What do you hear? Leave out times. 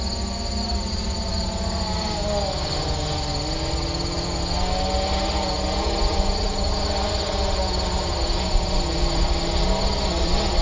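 Holy Stone HS700D quadcopter buzzing in flight at a distance.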